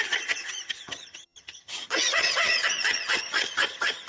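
A person laughing: a run of quick, high-pitched giggles that breaks off for a moment about one and a half seconds in, then picks up again.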